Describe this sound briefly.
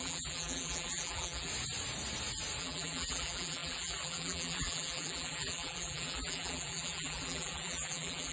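Gravity-feed paint spray gun hissing steadily with the trigger held as it atomizes metallic topcoat onto a panel in a full wet coat.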